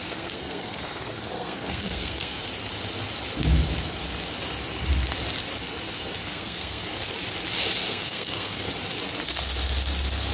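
Chicken shami kababs shallow-frying in hot oil in a wide pan: a steady sizzle full of fine crackles. Two dull knocks about three and a half and four and a half seconds in, and a low rumble near the end.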